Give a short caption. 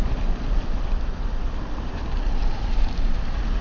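Wind buffeting the microphone of a camera on a moving bicycle, a steady deep rumble, mixed with the hiss of the tyres rolling over packed snow.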